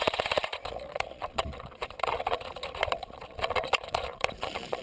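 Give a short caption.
KWA SR5 airsoft rifle firing in bursts of rapid shots, on and off.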